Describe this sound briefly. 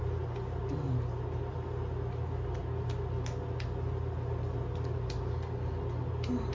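Bathroom ventilation fan running with a steady low hum, with a few light taps of hands patting skin.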